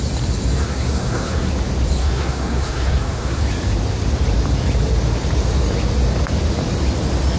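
Walking along a forest trail: a low rumble of steps and camera handling, with insects calling faintly high in the background. A single short, sharp sound stands out about six and a half seconds in.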